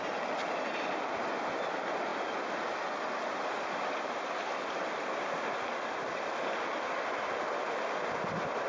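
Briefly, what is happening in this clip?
Sea swell surging and washing against a rocky cliff base.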